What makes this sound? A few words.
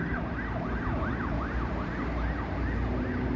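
ambulance siren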